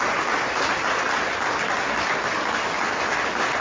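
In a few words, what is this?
applause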